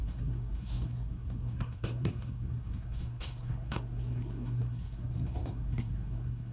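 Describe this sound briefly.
Paper rubbed and pressed down by hand on a kraft paper tag and brushed over with glue: a string of short, dry rustles and scratches over a steady low hum.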